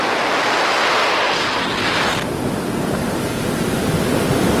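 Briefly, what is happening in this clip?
Wind rushing over the microphone of a camera on a moving motorcycle, a steady loud rush.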